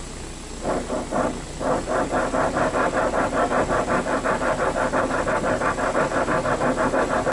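Pen scribbling back and forth on paper, shading in a small sketch. A few strokes come about a second in, then a quick, even run of about five strokes a second that stops shortly before the end.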